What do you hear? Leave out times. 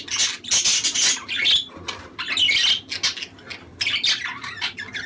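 Budgerigars chattering and warbling in a dense, unbroken run of rapid chirps and harsh squawks: breeding-season budgie calls of the kind played to stimulate hens to lay.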